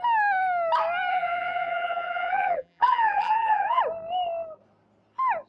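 Small dog howling in reply to her owner's "I love you": a long steady howl, then a wavering howl that rises and falls three times, then two shorter howls that drop in pitch near the end.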